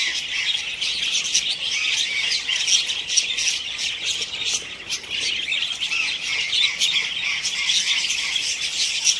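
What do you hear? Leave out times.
A flock of budgerigars and cockatiels chattering without pause: many short, high, overlapping calls at an even level.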